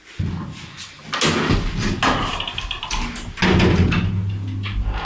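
Doors of a 1978 ZREMB lift's cab sliding and clunking shut, a run of knocks and rattles with the loudest bang about three and a half seconds in, followed by a brief low hum.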